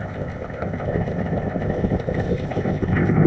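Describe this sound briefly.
Scuba diver breathing through a regulator underwater: long, loud stretches of gurgling exhaled bubbles alternate with quieter spells between breaths.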